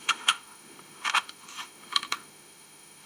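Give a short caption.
Irregular small plastic clicks and taps from a Plarail toy train car being handled and turned over in the hands, in a few short clusters.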